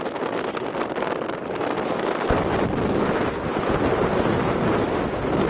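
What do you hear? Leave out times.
Wind buffeting the microphone, with road and traffic noise, while riding in the open back of a moving pickup truck.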